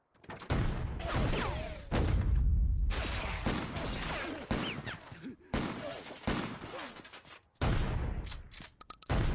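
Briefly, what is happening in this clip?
A fusillade of handgun fire from several police officers, shots overlapping in a rapid, dense volley.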